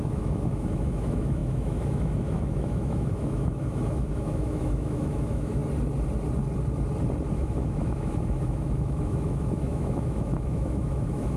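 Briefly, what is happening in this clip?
BMW motorcycle engine running at a steady cruising speed, with wind rushing over the microphone.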